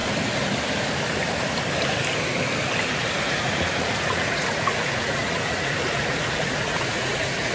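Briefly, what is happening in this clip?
Shallow creek water flowing over rocks: a steady rushing of water.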